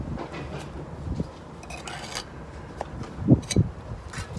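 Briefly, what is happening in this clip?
Steel bricklayer's trowel scraping mortar in a plastic bucket and against brickwork in irregular strokes.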